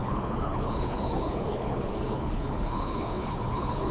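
Storm wind buffeting the microphone, with a steady high-pitched whistle over it.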